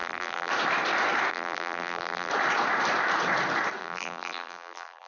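Audience applauding, loud and steady, then dying away over the last second and a half.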